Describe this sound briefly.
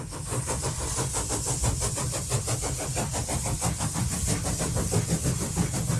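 Train noise: a railway engine running with a heavy low rumble, hiss and rapid regular pulsing.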